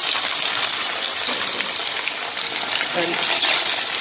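Pieces of spice-coated red snapper shallow-frying in hot oil in a pan: a steady crackling sizzle with many small pops, loudest in the first moment just after a fresh piece has gone into the oil.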